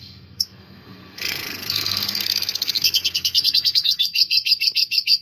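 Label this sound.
lovebird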